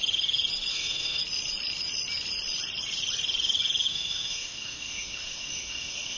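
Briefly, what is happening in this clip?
Insects calling, cricket-like.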